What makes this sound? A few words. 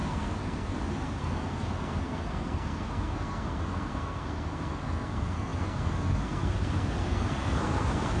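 road traffic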